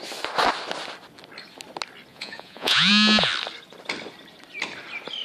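Domestic ducks dabbling in shallow water, their bills making scattered short splashy clicks. About three seconds in, one loud drawn-out quack lasts about half a second.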